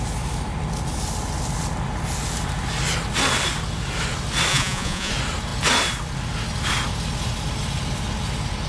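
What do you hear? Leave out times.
Combine harvester running under load while harvesting barley: a steady, loud engine and threshing drone.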